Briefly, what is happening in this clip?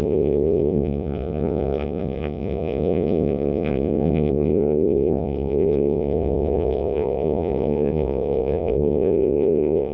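Water sloshing and rushing around a snorkeler's camera, heard muffled underwater.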